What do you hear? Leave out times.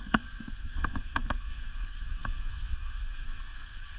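Low rumble and irregular sharp knocks and crunches of a handheld action camera being moved about over snow and rock.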